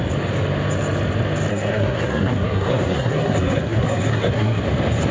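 Suzuki scooter being ridden along a road at cruising speed: a steady engine and road drone with wind rushing over the microphone.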